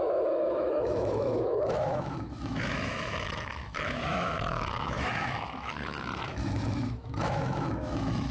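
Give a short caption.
Big cat roaring again and again: a series of long, rough roars with short breaks between them. The first roar is the longest and loudest.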